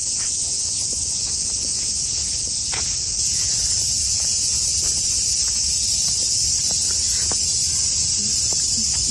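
Summer cicadas droning in the trees, a steady high sizzling chorus, with the faint knocks of footsteps on the path underneath.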